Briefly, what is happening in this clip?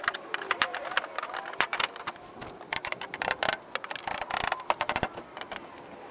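Sped-up demolition work on a wooden shed floor: a fast, irregular clatter of clicks and knocks from the plywood sheets and tools.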